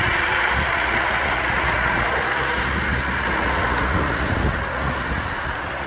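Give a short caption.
Wind rushing over the microphone with low road rumble from a moving Apollo Ghost electric scooter at about 20 mph.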